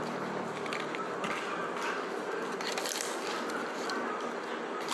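Eating at a table: a plastic fork scraping and clicking in an aluminium foil takeaway tray, with two short sharp clicks standing out, over a steady background hiss.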